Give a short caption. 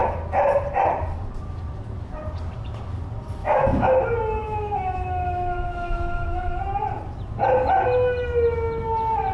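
Street dog giving three quick barks.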